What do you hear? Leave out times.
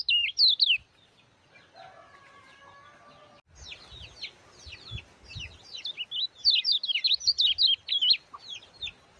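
Caged white-eye (kecial kuning) singing in bursts of fast, high-pitched chattering notes, each note dropping quickly in pitch.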